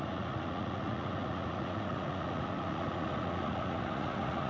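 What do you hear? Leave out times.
Diesel-electric locomotive's MTU engine running steadily under load as the locomotive pulls slowly past, hauling a train of loaded stone hopper wagons.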